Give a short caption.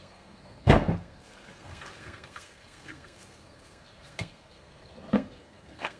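Irregular knocks and clicks.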